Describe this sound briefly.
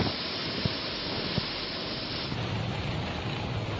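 Typhoon wind and heavy rain lashing trees.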